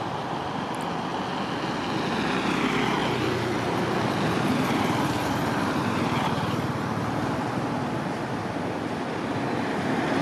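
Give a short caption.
Road traffic going by: a continuous wash of engine and tyre noise that swells and fades as vehicles pass.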